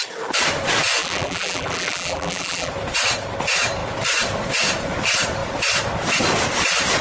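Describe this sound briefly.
Automatic band saw blade sharpener: its abrasive grinding wheel grinds the teeth of a wide sawmill band saw blade one tooth at a time.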